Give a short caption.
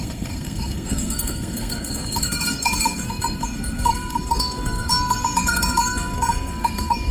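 A herd of goats running past on dry, stony ground: a steady patter and clatter of many hooves, with jingling bells.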